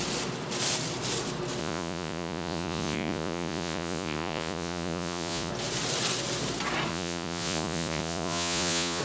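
Thin plastic bag crinkling in repeated bursts as chopped sundae and offal are scooped off a wooden cutting board into it with a cleaver.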